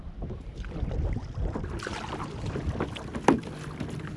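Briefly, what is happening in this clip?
Double-bladed kayak paddle dipping and splashing in the river with each stroke, over wind rumbling on the microphone.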